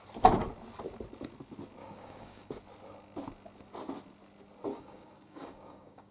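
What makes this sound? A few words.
door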